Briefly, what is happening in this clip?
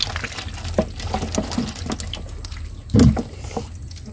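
Small fish being picked by hand out of wet mud and dropped into a plastic tub of fish.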